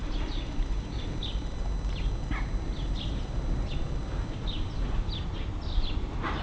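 Small birds chirping outdoors: many short, high chirps over a steady low rumble.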